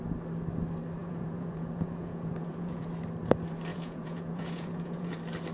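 Thin Bible pages rustling and crinkling as a monkey paws at them and lifts a page, over a steady low hum. A single sharp click sounds about three and a half seconds in.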